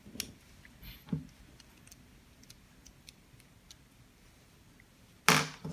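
Lego Technic plastic parts clicking and tapping as they are handled and fitted together: two sharp clicks about a second apart early on, faint ticks, then a louder clatter of plastic knocking about five seconds in.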